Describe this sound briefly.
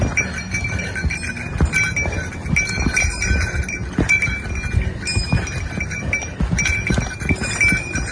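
Bear bell jingling over and over in time with a hiker's stride, its ringing tones steady throughout, with footsteps on a dirt trail beneath it.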